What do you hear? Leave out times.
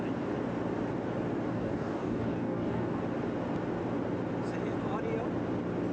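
A steady, loud mechanical drone with a constant low hum, holding an even level throughout.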